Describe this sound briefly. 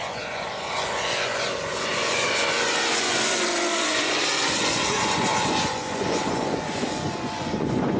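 Large-scale RC P-47's 250cc Moki five-cylinder radial engine turning a four-bladed propeller in flight. Its steady note drifts slowly in pitch as the plane circles.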